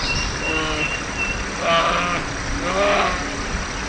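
Wild forest ambience: a steady low rumble with a thin high whistle early on, and three short animal calls about a second apart, the last two the loudest.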